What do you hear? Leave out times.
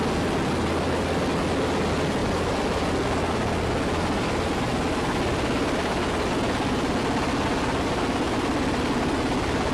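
Coastguard search-and-rescue helicopter hovering close overhead during a winch transfer.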